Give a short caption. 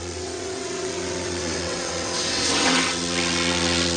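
Align T-Rex 600E electric RC helicopter in flight.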